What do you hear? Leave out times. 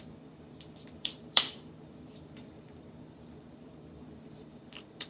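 Scattered soft clicks and taps from a person signing in sign language, from hand, finger and mouth movements, over a steady low hum.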